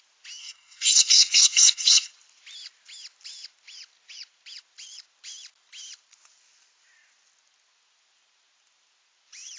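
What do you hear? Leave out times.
Osprey calling.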